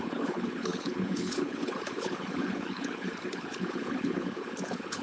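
Light, irregular clicks and taps of small phone parts and repair tools being handled on a workbench, over a steady low background hum.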